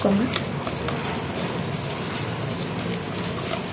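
A hand mixing a wet spice paste in a stainless-steel bowl: soft, irregular squishing and scraping of fingers against the steel.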